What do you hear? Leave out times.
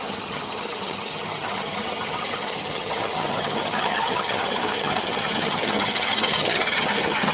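G-gauge model train wheels rolling along the layout track.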